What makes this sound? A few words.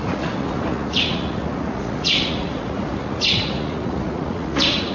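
bird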